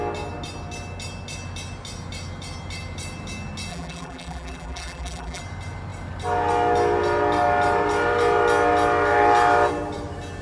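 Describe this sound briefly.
Amtrak ACS-64 electric locomotive's air horn sounding chords as the train approaches.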